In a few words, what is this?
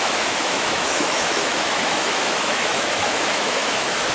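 stream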